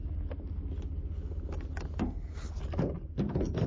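Low rumbling wind and handling noise on a body-worn camera while canoe paddles are carried, with scattered small knocks and clatter. Near the end come louder knocks and bumps as the paddles are set into a pickup truck bed.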